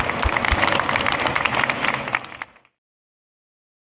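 Audience and panel applauding with many hands clapping, fading out after about two and a half seconds.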